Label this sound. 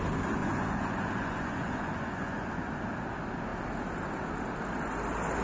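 waterfall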